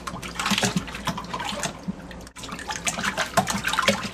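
Water splashing in a plastic infant bathtub as a baby kicks his legs, in quick irregular splashes and slaps, with a brief break about halfway through.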